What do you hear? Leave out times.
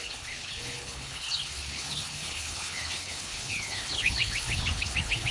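Several songbirds chirping and singing.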